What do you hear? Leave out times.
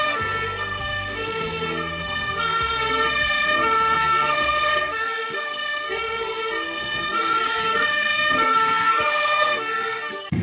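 Fire engine siren sounding.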